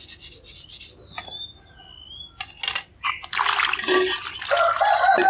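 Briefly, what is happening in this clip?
Jackfruit chunks being lifted by hand out of a basin of water and dropped into a metal pot: water splashing and dripping, with scattered clicks and knocks.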